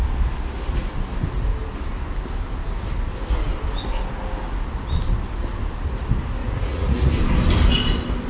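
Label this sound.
insect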